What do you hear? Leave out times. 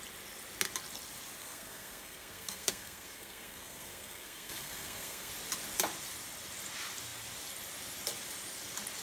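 Sesame-coated glutinous rice balls deep-frying in a saucepan of oil over medium heat, giving a steady bubbling sizzle as a wire skimmer turns them. A handful of sharp clicks break through it at intervals.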